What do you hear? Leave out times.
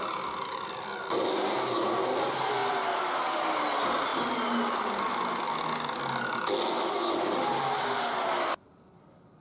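Biscuit joiner running and plunge-cutting slots into the edge of an ash board.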